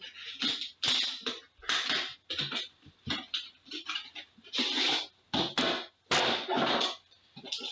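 Cardboard outer box of an Upper Deck Premier hockey card box being handled and opened, and the metal tin inside slid out and its lid lifted off: a string of irregular rustles, scrapes and knocks, loudest about a second in and again between five and seven seconds.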